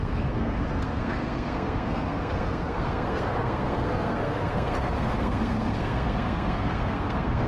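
Steady rumbling ride noise from an electric mountain bike on the move, mixed with road traffic.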